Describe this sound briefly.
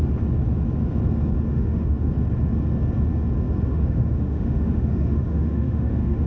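Cabin noise of a Boeing 737-700 climbing out after take-off: a steady low rumble of the CFM56-7B engines and airflow, with a few faint steady whining tones above it.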